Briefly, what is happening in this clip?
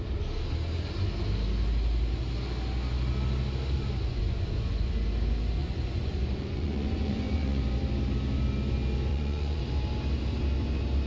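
Scania single-deck bus engine heard from inside the passenger saloon, with a deep steady rumble as the bus drives along.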